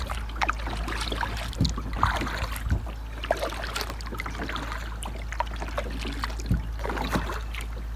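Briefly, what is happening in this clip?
Water lapping and dripping against a small paddle boat's hull drifting on a calm river, with many small clicks and splashes.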